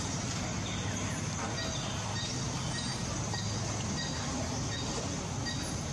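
Outdoor background of a steady low hum and a high hiss. From about one and a half seconds in, a bird gives a run of short high chirps, about two a second, for three to four seconds.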